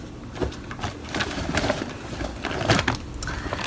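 Soft, irregular rustling and light knocks of shoes and clothing being handled, as one item is set aside and a corduroy backpack is picked up.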